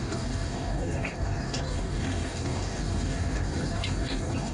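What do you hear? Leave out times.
Breaded bread pocket frying in hot oil: a steady sizzle with scattered small crackles and pops.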